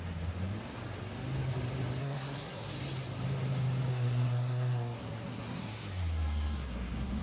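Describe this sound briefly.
Troller 4x4's engine revving hard as it ploughs through deep mud and water, with muddy water splashing off the tyres. The revs climb and hold.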